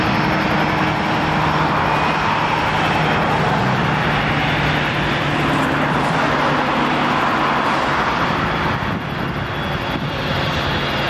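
Jet airliner engines running at low power, a loud, steady whine and rush with a low hum underneath, easing slightly about nine and a half seconds in.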